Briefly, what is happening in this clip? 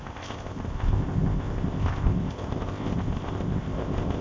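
Wind buffeting a helmet camera's microphone as a mountain bike rolls fast over a rocky dirt track, with tyre crunch and scattered sharp rattles from the bike over stones.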